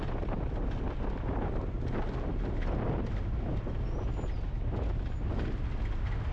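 Heavy wind buffeting the microphone while moving along a road, with a dense low rumble of travel underneath.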